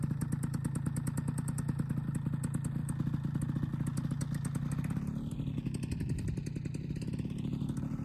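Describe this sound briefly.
Paramotor trike engine idling steadily.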